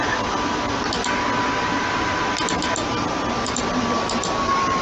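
Computer mouse button clicking about five times, each click a quick pair of ticks as the button is pressed and released.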